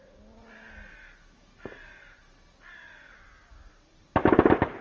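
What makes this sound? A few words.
machine gun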